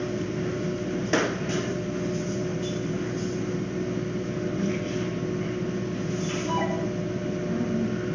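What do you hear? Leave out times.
Steady mechanical hum with several held tones, broken by a few light knocks and clicks.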